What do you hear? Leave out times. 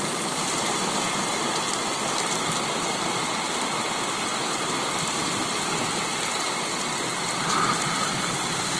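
Steady downpour of rain falling on wet pavement and ground during a thunderstorm.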